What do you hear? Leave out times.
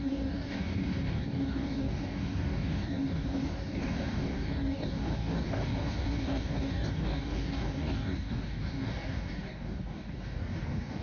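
Freight train rolling across flange-bearing frog railroad diamonds, its wheels clattering over the crossing.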